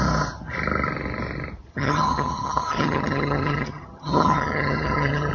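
Snoring: a series of about four low, rasping snores, each about a second long, the sound of the story's sleeping character in the house.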